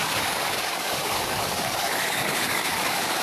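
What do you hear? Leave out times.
Surf breaking and washing in surges, with wind on the microphone.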